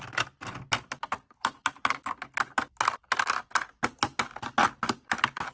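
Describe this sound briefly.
Rapid clacking and tapping of hard plastic: clear acrylic drawer organizer trays and lip gloss and lip balm tubes being set down and arranged in a drawer.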